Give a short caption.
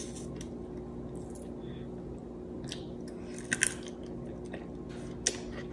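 Close-up eating sounds of seafood.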